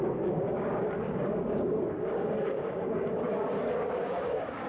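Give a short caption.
An F-16 fighter jet's engine heard loud and continuous as the jet flies past.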